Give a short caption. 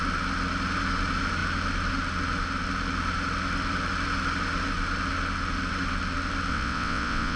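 Cessna 150's four-cylinder Continental O-200 engine and propeller running steadily in flight, heard from outside the fuselage.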